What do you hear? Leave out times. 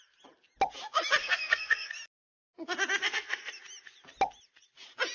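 High-pitched giggling laughter laid over the clips as a laugh track.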